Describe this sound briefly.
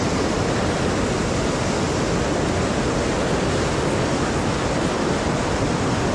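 A swollen, muddy mountain river in high water, rushing through rocky rapids: a steady, loud wash of water noise.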